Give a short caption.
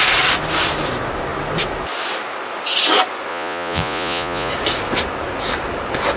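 Flour being stirred and rubbed by hand in an aluminium bowl, with soft gritty swishes in bursts.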